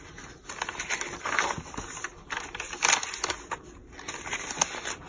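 Paper pages of a handmade junk journal being turned and smoothed by hand: quiet, irregular paper rustles and soft brushing sounds, several in a row.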